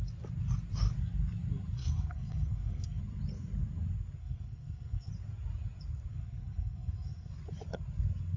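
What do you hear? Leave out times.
Outdoor forest ambience, mostly a low, uneven wind rumble on the microphone, with scattered rustling clicks and a few short high chirps.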